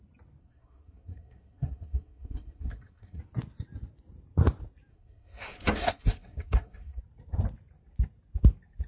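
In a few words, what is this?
boat hull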